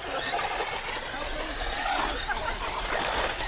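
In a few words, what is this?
RC car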